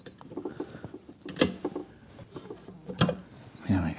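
Cutting pliers working a cracked rubber coolant hose off the metal nipple of an overflow tank: small clicks and rubbing, with two sharp snaps about a second and a half apart.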